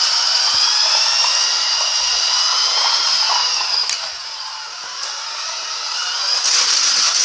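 Toy RC truck's electric motor and gearbox whining, the pitch wavering as it tows a plastic tub across a tiled floor. From about six and a half seconds in, a loud stuttering rattle takes over, coming and going in short bursts.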